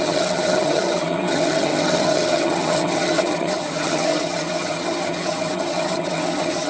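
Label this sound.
abrasive rubbing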